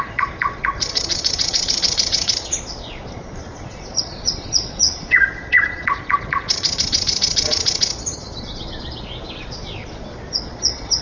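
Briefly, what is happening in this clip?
Nightingale singing.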